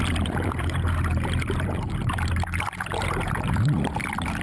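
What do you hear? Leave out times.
Muffled water rushing and sloshing around a camera in an underwater housing.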